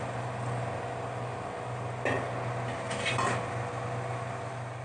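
Cold water pouring onto freshly drained pasta in a steel colander, a steady splashing rush over a low hum, with two short metallic clinks a little past the middle.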